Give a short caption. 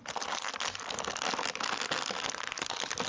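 Clear plastic blister packaging crinkling and crackling as hands pull an action figure out of it.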